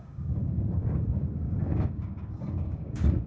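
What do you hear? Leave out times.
Commuter train doors closing before departure.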